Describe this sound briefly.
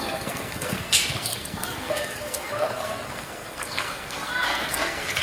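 A horse galloping a barrel-racing pattern on arena dirt, its hoofbeats under a background of voices.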